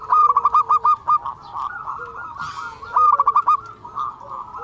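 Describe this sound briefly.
Zebra dove (perkutut) singing.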